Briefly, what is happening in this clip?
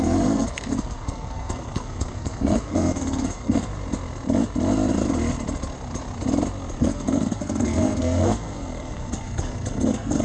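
Enduro dirt bike engine being ridden off-road, revving up and backing off in repeated short bursts.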